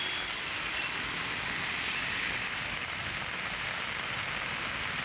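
Steady rain falling on a waterlogged street: an even, unbroken hiss.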